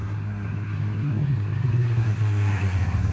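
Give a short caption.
1979 Suzuki GS750's air-cooled inline-four running through its original exhaust.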